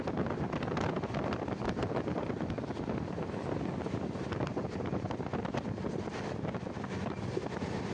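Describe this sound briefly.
Wind buffeting the microphone: a steady, loud rush, strongest low down, with scattered small clicks.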